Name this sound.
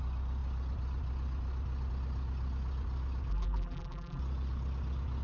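aircraft engine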